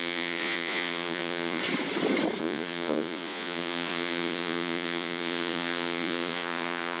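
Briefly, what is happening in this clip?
Steady hum of city traffic.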